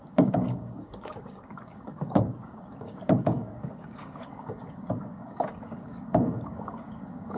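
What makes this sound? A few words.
water splashing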